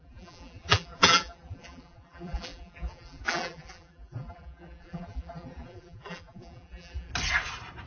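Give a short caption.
A metal spoon clinking and scraping against a stainless steel saucepan while boiling rotini pasta is stirred, with a metal spoon set down on the countertop in between. The clinks come singly at irregular intervals.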